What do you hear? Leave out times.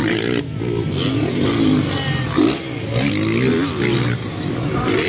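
Motocross dirt bike engines revving, their pitch rising and falling again and again as the bikes race over the jumps.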